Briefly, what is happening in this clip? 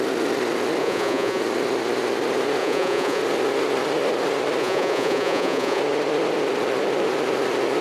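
Onboard sound of a Honda NC700X motorcycle riding at road speed: a steady rush of wind and road noise over the engine's drone.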